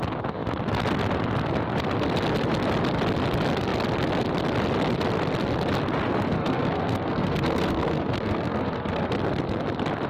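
Steady, loud wind rush on the microphone of a moving motorcycle, with engine and road noise blended underneath.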